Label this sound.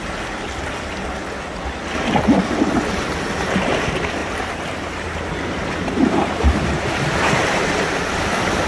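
ocean waves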